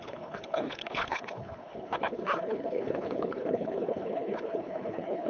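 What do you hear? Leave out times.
Scuba regulator breathing heard underwater.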